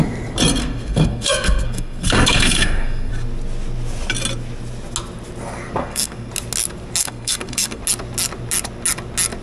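Hand ratchet wrench clicking in quick short strokes, about three clicks a second, as a bolt is turned on the tractor's engine bracket. A few metal knocks and a scrape come first.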